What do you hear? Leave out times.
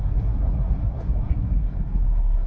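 Semi-truck's diesel engine running as the truck rolls slowly across a parking lot, heard from inside the cab as a steady low rumble.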